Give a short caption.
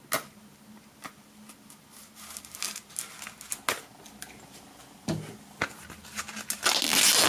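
Plastic shrink-wrap being torn and peeled off a CD digipak, crinkling in bursts.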